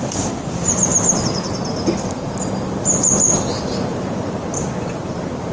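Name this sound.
bird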